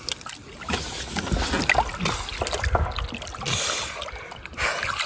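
Lake water sloshing against the side of a small boat as a large muskie is held in the water for release, with irregular low thumps.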